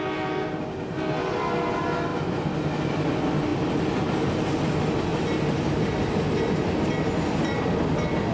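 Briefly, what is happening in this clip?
CSX GE C40-8W freight locomotive horn blowing.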